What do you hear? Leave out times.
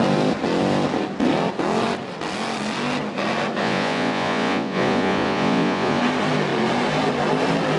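Supercharged burnout car's engine held at high revs while its rear tyres spin in a burnout.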